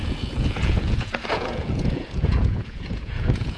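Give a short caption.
Mountain bike ridden hard over dirt singletrack: tyres rolling on dirt, with the chain and frame rattling and knocking over bumps and roots, and wind on the microphone.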